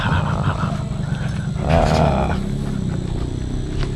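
A dog vocalizing in two short bursts, one at the start and one about two seconds in, over a steady low background hum.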